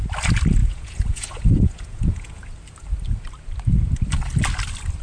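Hands splashing and sloshing in a shallow muddy puddle while feeling for fish, a few short splashes standing out, with wind buffeting the microphone in low gusts.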